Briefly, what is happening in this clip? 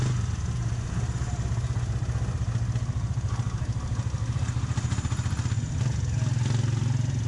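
Motorcycle engine of a tricycle running under way, heard from inside the sidecar, its pitch rising and falling a few times as the ride goes on.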